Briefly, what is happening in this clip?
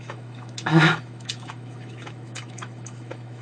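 A person eating close to the microphone: chewing, spoon clicks against a pot, and a few short slurps of perilla mushroom soup. A steady low electrical hum sits under it.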